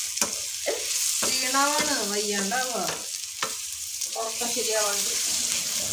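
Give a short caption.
Garlic, green chillies and ground spices frying in oil in a pan, a steady sizzle, with a spoon stirring and scraping against the pan in scattered clicks.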